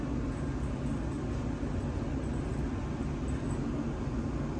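Steady low rumble and hum heard inside a tram, mixed with road traffic outside.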